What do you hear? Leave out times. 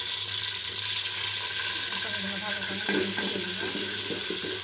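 Sliced onions sizzling loudly in hot oil in an aluminium pot, stirred with a wooden spatula.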